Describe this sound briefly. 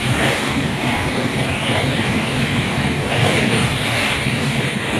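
Muddy flash-flood water rushing steadily down a channel, a loud, even rush carrying mud and debris.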